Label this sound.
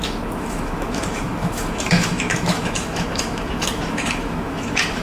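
cutlery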